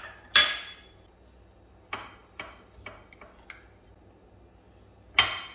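Metal spoon and fork clinking against glass dishes: about eight sharp clinks with ringing tails, the loudest about half a second in and again just past five seconds, with a cluster of lighter taps in between.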